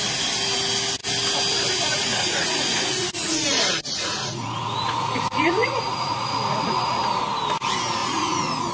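Small handheld rotary tool running at high speed with a steady high whine as it cuts at the edge of a copper box. It stops about three and a half seconds in, starts again a second later, and winds down in a falling whine near the end.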